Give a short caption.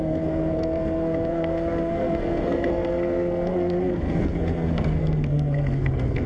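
Rally car engine heard from inside the cabin, driven hard: the revs waver up and down.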